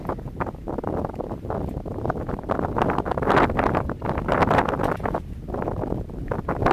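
Wind blowing across the camera microphone in loud, uneven gusts that swell and fade, loudest in the middle and again near the end.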